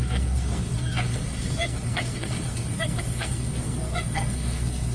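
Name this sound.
poultry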